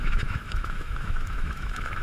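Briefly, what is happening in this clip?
Mountain bike descending rough singletrack: wind rumbling on the bike-mounted microphone, irregular knocks and rattles from trail bumps, and a steady high buzz.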